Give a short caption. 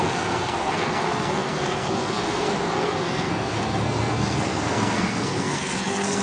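A field of short-track race trucks running laps. The engine noise is loud and continuous, swelling and easing as the pack goes around the oval.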